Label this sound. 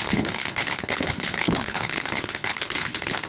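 fountain firework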